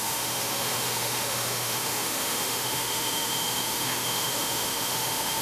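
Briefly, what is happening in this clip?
Steady running noise of shop machinery: an even hiss over a low hum.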